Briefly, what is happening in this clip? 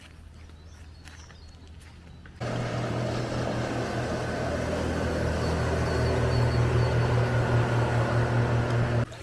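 Motorboat engine running as the boat passes at speed on the river.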